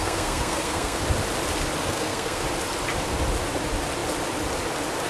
Riet, chorus of bees
Chorus of bees under a pear tree.
Vaihingen an der Enz, Germany, 21 August 2011, 11:00